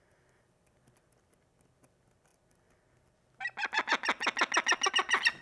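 Peregrine falcon calling in a loud, rapid series of about five or six notes a second, starting suddenly about three and a half seconds in after near quiet.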